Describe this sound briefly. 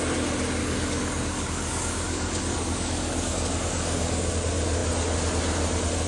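Tractor diesel engine running steadily while it powers a grain thresher.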